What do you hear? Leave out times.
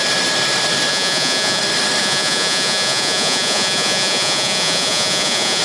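Mitsubishi F-2's single F110-IHI-129 afterburning turbofan running steadily on the ground during an engine run-up: a constant jet roar with a steady high-pitched turbine whine over it.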